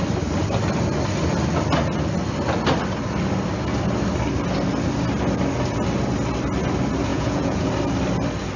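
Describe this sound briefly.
Lobster boat's engine running steadily.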